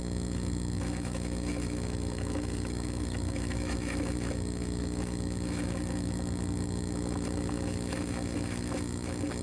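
Steady low hum made of several fixed tones, with faint scattered scratches and taps as a female northern flicker shifts on wood shavings inside a nesting box.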